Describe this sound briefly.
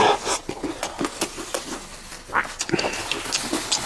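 Close-miked eating sounds: wet chewing and lip-smacking.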